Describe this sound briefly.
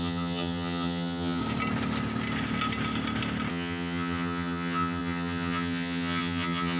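Stone-crushing plant machinery running steadily: a vibrating pan feeder and its drive hum without a break while crushed stone rattles in the feeder's steel pan.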